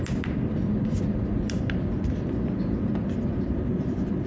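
Steady low hum of an oven running as it heats, with two pairs of light clicks in the first two seconds.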